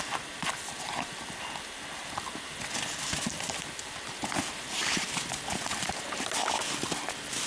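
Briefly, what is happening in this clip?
A dog trampling and digging in snow around its ball, making irregular crunching steps and scuffs.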